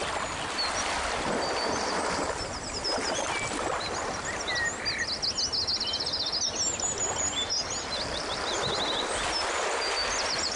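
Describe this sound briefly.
Nature ambience soundtrack.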